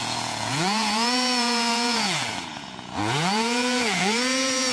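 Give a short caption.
Two-stroke gas chainsaw at full throttle, cutting deep into the trunk of a large tree during felling. The engine pitch holds high, dips and recovers several times.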